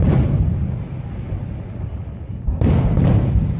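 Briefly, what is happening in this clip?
Aerial firework shells bursting.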